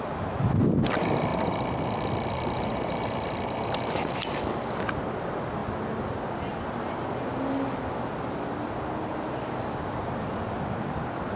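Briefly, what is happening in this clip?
Steady outdoor background noise with insects chirping.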